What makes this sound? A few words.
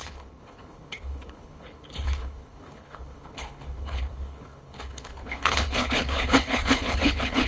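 saw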